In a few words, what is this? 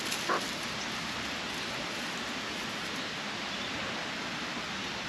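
magpie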